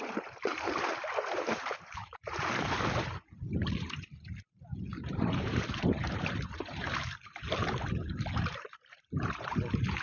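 Shallow water splashing and trickling as a collapsible ring-net fish trap is moved and lifted through it, in irregular stretches with short breaks.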